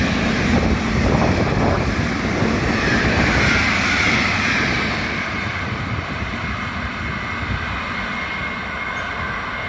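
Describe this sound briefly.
Freight train of container wagons hauled by an E494 electric locomotive passing at high speed.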